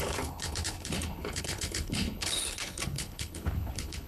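Manual typewriter keys striking quickly and unevenly, several clacks a second, with a short rasp a little past halfway through.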